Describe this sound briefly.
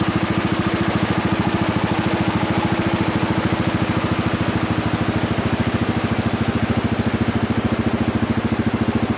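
A small engine idling steadily with a fast, even pulse, over the rush of rain-swollen runoff streams pouring over rocks and leaves.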